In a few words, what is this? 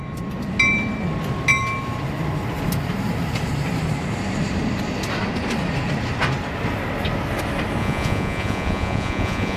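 freight train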